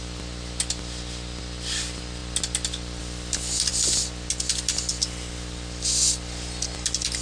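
Computer keyboard typing: short runs of quick key clicks with pauses between them.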